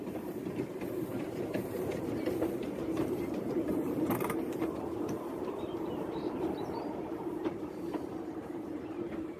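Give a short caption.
Narrow-gauge train wheels clacking and knocking over the rail joints.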